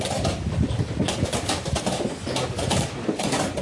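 Irregular sharp clicks and knocks of wooden chess pieces and chess-clock buttons from nearby blitz games, over a low, uneven background sound.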